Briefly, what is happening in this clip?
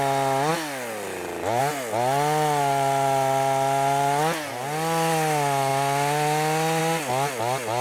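Jon Cutter G2500 25.4 cc two-stroke top-handle chainsaw cutting through a seasoned oak limb at high revs. The engine note dips and picks back up several times through the cut.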